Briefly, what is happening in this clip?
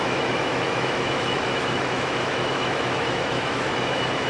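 Heavy lifting machinery running steadily: an even mechanical drone with a low hum and a thin, high, steady whine.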